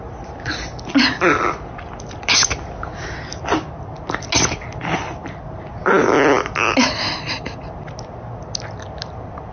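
A long-haired chihuahua, wet from a bath, snorts and sneezes in short sharp bursts while rubbing its face into a towel. There are about eight bursts, the longest around five and a half seconds in, and it goes quiet near the end.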